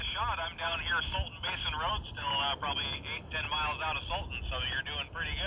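A distant amateur radio station's voice replying over the air through the transceiver's speaker: thin, narrow-band radio speech with the top cut off sharply, over a steady low rumble.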